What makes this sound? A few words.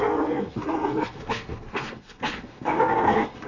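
dog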